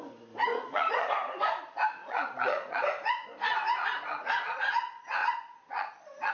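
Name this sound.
dog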